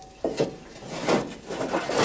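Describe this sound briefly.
Coal briquettes clattering and knocking as they are handled on the footplate of a steam locomotive's cab: irregular knocks and scrapes.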